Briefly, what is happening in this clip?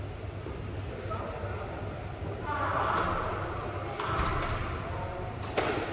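Squash rally.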